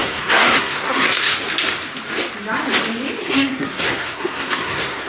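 Boots scraping and knocking on sandstone and iron rungs as a hiker climbs down a slot canyon: a string of short scuffs and knocks, with a few short low calls in the middle.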